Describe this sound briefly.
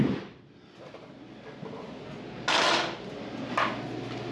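Claw hammer driving nails through a metal F&J ceiling molding into a wooden backer board.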